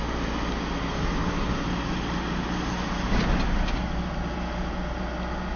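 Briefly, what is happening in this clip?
Vehicle driving along a road, heard from inside the cab: a steady engine and road rumble.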